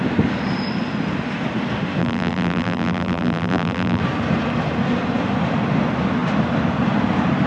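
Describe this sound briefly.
Freight train cars rolling past on the rails.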